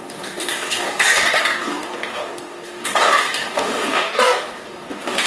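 Clinking and clattering of hard, metallic-sounding objects being handled, in irregular knocks with brief ringing.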